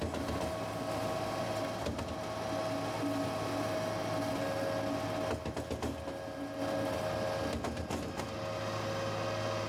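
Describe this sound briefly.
Tractor-driven twin vertical auger diet feeder mixer running as feed is tipped into its tub, the augers turning and chopping the load.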